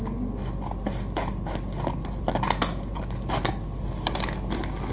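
Scissors snipping open a plastic courier package: a run of irregular sharp snips and crinkles of the plastic.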